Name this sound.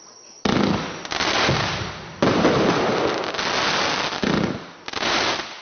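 firework battery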